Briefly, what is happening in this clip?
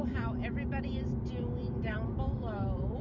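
Steady road and engine drone inside a moving car's cabin, with a low hum that holds one pitch throughout. A person's voice comes and goes over it several times without clear words.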